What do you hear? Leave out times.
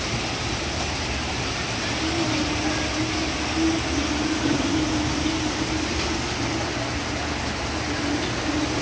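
Steady mechanical din of a peach packing line: conveyor belts and rollers running, with a hum that comes and goes and a few light clicks.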